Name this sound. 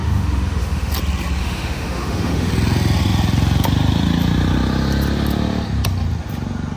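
vehicle engine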